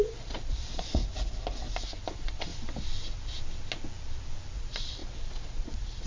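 Wax crayon being scribbled on paper in quick short strokes, a dry scratching broken by many light ticks and taps.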